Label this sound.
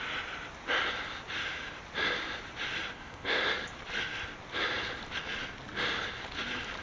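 breathing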